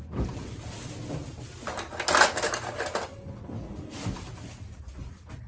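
Kitchen handling noises: a sharp knock just after the start, then a couple of seconds of clattering and rustling, loudest a little past the middle, fading to lighter handling sounds.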